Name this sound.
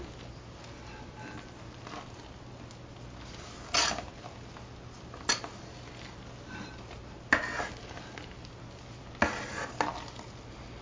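spatula and bowl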